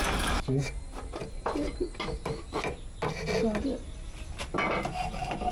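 The steady running noise of a horse-driven saw rig cuts off under half a second in. After it come scattered light clinks, knocks and scrapes of hand tools and wood being handled on a workshop bench.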